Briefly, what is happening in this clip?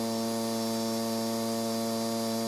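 Gas engine of a stand-on lawn aerator running at a steady speed, a constant even hum.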